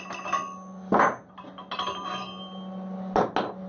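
Mild steel die plates clinking and ringing against the angle-iron frame of a blacksmith's guillotine tool as they are handled and slid in and out of its slot: a run of light clinks, a heavier knock about a second in, and two sharp clinks close together near the end. A steady low hum runs underneath.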